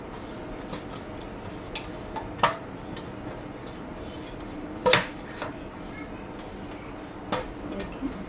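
Metal loaf pan giving a handful of light knocks and clinks as it is greased with oil using a silicone pastry brush and shifted by hand, the loudest about five seconds in.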